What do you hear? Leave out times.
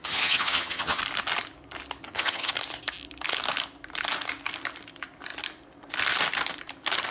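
Shiny plastic cookie-pack wrapper crinkling in a run of bursts as the sealed pack is picked up and turned over in the hands.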